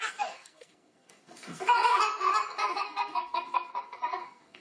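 Baby laughing hard: a long run of belly laughs starting about two seconds in, after a brief lull.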